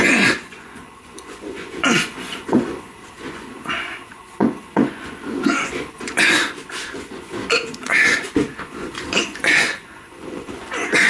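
A person's short, strained breaths and grunts, about one a second, from the effort of bending a stainless-steel spoon handle by hand.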